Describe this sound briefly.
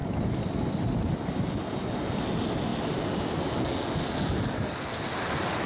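Wind rushing over the microphone of a motorcycle coasting with its engine off.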